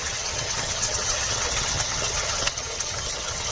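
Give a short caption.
Onion-and-spice masala paste sizzling in oil in a non-stick wok as it is sautéed down, with a silicone spatula stirring through it; a steady sizzle with a few faint ticks.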